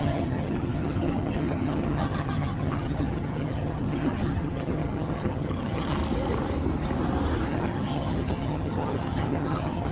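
Busy outdoor ice rink: steady scraping and hissing of many skate blades on the ice, mixed with the indistinct chatter of the skaters.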